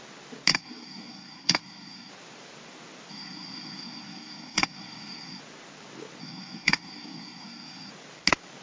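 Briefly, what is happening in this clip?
Computer mouse button clicking: six sharp clicks at uneven intervals over a faint steady hiss.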